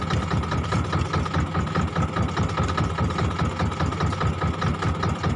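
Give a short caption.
A wooden fishing boat's inboard engine idling: a steady, evenly pulsing chug that never changes pace.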